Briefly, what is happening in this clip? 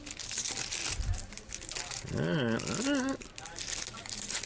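Trading-card pack wrappers being torn open and crinkled by hand, in repeated bursts, with a few soft thumps as cards are handled on the table.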